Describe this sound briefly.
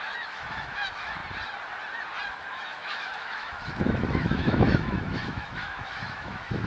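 Large flocks of snow geese flying over, a dense unbroken chorus of honking calls from many birds at once.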